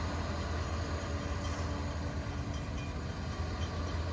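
Volvo excavator's diesel engine running steadily under load as it lifts a full bucket of earth, a deep even hum.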